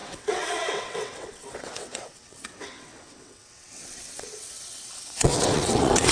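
Cutting torch being lit: a few clicks and handling sounds, gas hissing from the tip from about three and a half seconds in, then it ignites with a sudden pop about five seconds in and the flame burns with a loud, steady rush.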